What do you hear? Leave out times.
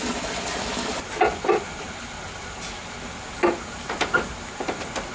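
Steady running water, trickling and splashing.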